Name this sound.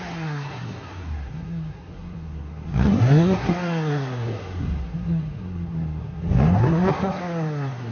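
car exhaust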